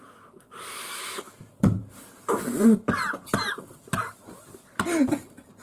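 A man coughing several times in short fits after a big hit of ice-cold, koolada-cooled vape vapour, with a breathy rush of breath before the coughing starts and laughter mixed in.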